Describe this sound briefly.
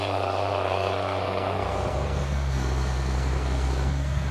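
Large Case IH farm tractor diesel engines.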